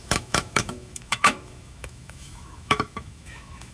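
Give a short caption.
A small piece of wood tapping the metal oil filter cover on a KTM 690 engine to free it from its O-ring seal.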